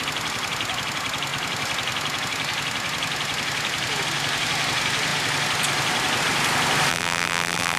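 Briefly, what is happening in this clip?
Outdoor traffic noise.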